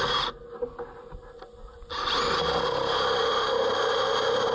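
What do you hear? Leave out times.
DeWalt cordless drill running as a 5/16-inch bit bores through a wooden board.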